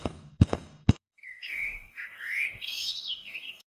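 Three sharp knocks about half a second apart, then bird-like chirping with warbling high notes that wander up and down in pitch.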